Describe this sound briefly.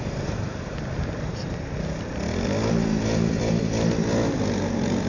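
Two single-cylinder motorcycles, a KTM RC 200 and a Royal Enfield Bullet 350, running at speed side by side, with wind rushing over the microphone.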